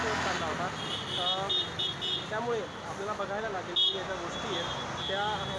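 Busy city-street traffic noise with people talking over it, and runs of short high-pitched beeps, a few a second, in the middle and latter part.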